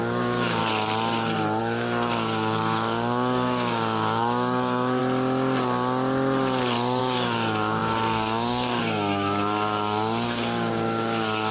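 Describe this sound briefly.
Brush cutter's small petrol engine running at high revs, its pitch dipping and recovering over and over as the saw-toothed metal blade bogs in dense grass and weeds. Over it runs a grainy hiss of grass being cut and thrown.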